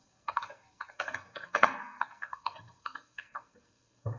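Typing on a computer keyboard: a quick, irregular run of keystrokes, then a duller, heavier knock about four seconds in.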